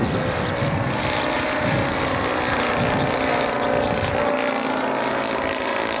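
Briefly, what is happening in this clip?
Kyosho CAP 232 radio-controlled model aerobatic plane flying overhead, its motor and propeller buzzing steadily, the note wavering a little as it manoeuvres.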